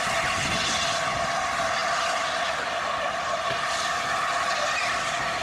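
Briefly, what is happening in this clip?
LNER A4 Pacific steam locomotive 60007 Sir Nigel Gresley working past with its train of coaches.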